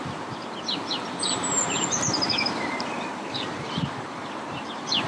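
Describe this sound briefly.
Small songbirds chirping faintly in repeated bursts of short high notes.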